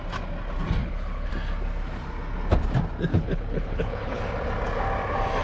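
Steady low rumble of an idling truck engine, with scattered knocks and clicks as the camera is handled, and a few short faint voice sounds about two and a half seconds in.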